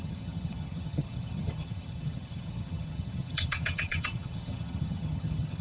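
A quick run of about six sharp clicks a little past halfway, over a faint low rumble.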